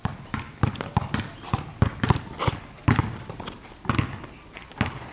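Basketball dribbled on a hard outdoor court: repeated sharp bounces, about three a second, at an uneven rhythm.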